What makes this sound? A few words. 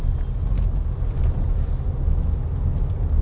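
car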